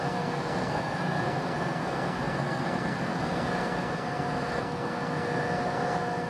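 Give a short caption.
Mazak M5 CNC lathe powered up and running: a steady, even machine hum with a few steady whining tones held throughout.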